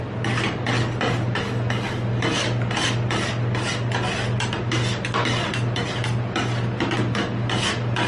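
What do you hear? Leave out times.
Two metal spatulas chopping and scraping coconut and ice cream on the steel freezing plate of a rolled-ice-cream pan.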